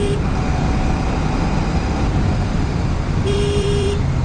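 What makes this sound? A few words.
motorcycle engine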